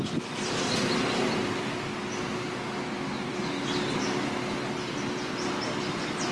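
Outdoor background: a steady low hum with faint short bird chirps scattered through, and a few brief low thumps in the first half second.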